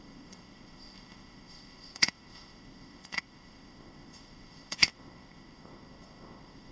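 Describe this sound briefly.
Computer mouse clicking.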